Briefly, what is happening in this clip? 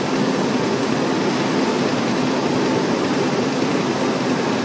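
Carton folder-gluer running, a steady rushing machine noise.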